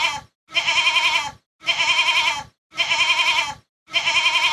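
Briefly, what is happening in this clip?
Goat bleating.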